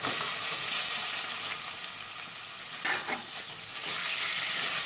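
Raw chicken pieces sizzling in hot oil and ginger-garlic paste in a metal pot while being stirred with a spatula. There is one sharp knock against the pot about two and a half seconds in, and the sizzle grows louder near the end.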